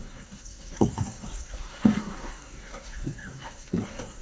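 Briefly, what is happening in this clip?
Wooden paddle or pole working the water beside a small outrigger canoe.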